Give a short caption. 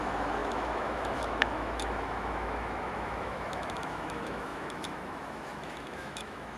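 Road traffic noise from the street below coming in through an open balcony door.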